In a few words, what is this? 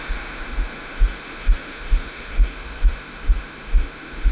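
footsteps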